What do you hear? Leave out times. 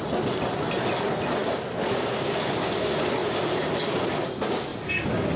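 Kolkata tram running along street track, heard from inside the car: a steady rumble and rattle of the car body, with knocks and clacks from the wheels on the rails.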